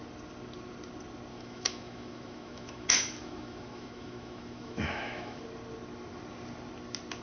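Plastic reflector brackets of a GE 24792 attic antenna being clipped together by hand: a few small clicks and one loud snap about two and a half seconds in, then a brief scrape of plastic and some faint ticks near the end.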